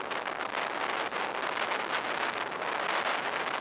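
Strong tropical-storm wind buffeting the microphone, a loud steady rushing noise without lulls.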